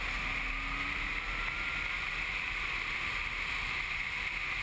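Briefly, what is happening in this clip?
Loud, steady wind noise buffeting a helmet-mounted camera in the open cockpit of a Pescarolo prototype race car at speed. The engine is heard faintly underneath, its note rising a few times as the car accelerates.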